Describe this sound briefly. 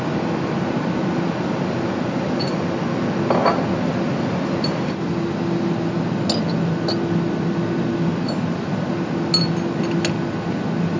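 Steady factory-hall hum with scattered light metallic clinks as connecting rods and measuring tools are handled on the work bench.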